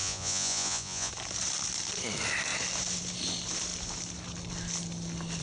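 Dry branches and leaves rustling and crackling against the body and camera as someone pushes on foot through hand-cut brush. It comes in bursts, loudest in the first three seconds, then eases as the brush gives way to open ground.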